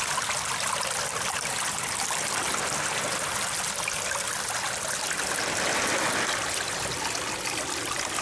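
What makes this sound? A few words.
creek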